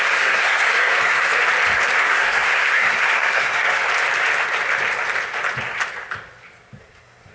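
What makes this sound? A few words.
audience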